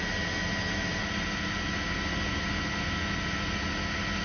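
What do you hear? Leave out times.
Steady drone and hiss of an aircraft heard from on board the filming helicopter, with a few faint steady whining tones and no changes throughout.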